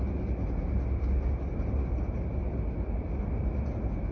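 Pencil scratching on paper as the shadow side of a sketch is darkened with hatching strokes, over a steady low rumble.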